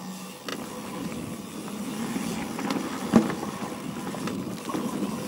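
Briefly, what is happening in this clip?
A vehicle riding over a rough off-road trail: steady rumble of tyres on dirt and wind, with scattered knocks and rattles over a faint steady whine.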